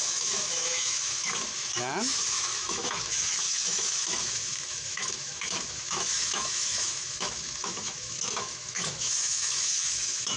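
Chicken liver sizzling as it sautés in a stainless steel pan, with a spatula stirring and scraping it and knocking against the pan many times.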